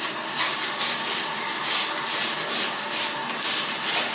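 Repeated, uneven wiping strokes as the edge areas around a car windshield are cleaned in preparation for primer and windshield glue.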